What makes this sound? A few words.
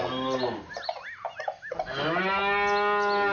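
cow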